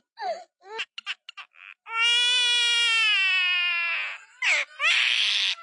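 Common myna calling: a few short whistled notes, then one long wailing note that falls slightly, a rising squeal, and a harsh rasping screech near the end.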